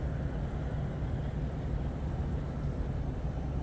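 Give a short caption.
Steady low rumble of a running engine, even and unbroken, with no horn or sudden sounds.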